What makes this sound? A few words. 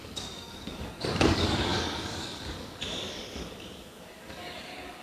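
basketball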